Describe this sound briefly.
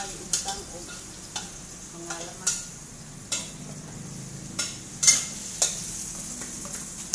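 A metal spatula scraping and knocking against a wok at irregular intervals while meat and onion sizzle in hot oil.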